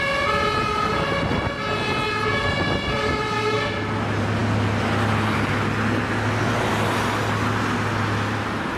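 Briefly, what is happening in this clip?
A THW mobile crane truck on an emergency run: its engine runs as it approaches.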